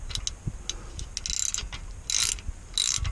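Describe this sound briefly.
Hand socket ratchet clicking as it works a quarter-inch Allen bit to back out the retaining bolt on a disc brake caliper. A few light clicks come first.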